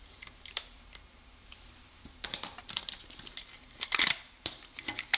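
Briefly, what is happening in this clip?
Small clicks and scratchy rustles of rubber loom bands being worked off a plastic loom with a hook and fingers.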